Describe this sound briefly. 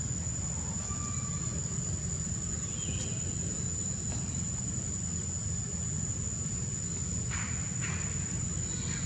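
Outdoor ambience: a steady, high-pitched insect drone over a constant low rumble, with a few short chirps and calls scattered through.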